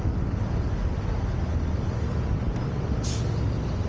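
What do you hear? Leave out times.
Road traffic at a city intersection: a steady low rumble of motor vehicles, with five brief, sharp hisses or clicks spread through it.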